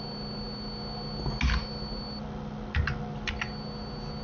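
Computer keyboard keystrokes: a few separate taps, one louder about one and a half seconds in, then two quick pairs near the end, over a faint steady hum.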